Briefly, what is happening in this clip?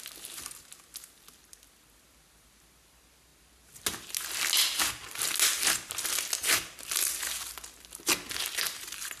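Glossy slime mixed with foam beads being pressed and kneaded by hand, giving sticky clicking and popping crackles in dense clusters.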